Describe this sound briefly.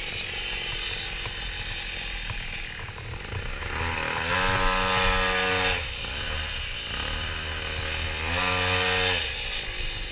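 Minimoto's small two-stroke engine revving hard.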